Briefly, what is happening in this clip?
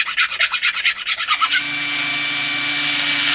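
Quick hand strokes scraping on cast metal, smoothing casting marks.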